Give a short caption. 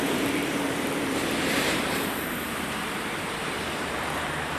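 Road traffic noise.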